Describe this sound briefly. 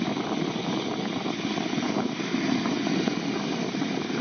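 ATR-72 twin-turboprop airliner climbing out after takeoff, its engines and propellers heard as a steady drone.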